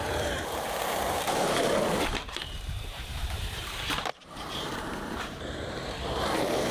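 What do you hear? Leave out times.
Skateboard wheels rolling on rough concrete, broken by sharp cracks of tail pops and landings, with a brief scraping screech of the board grinding along a metal rail. The sound cuts abruptly between takes several times.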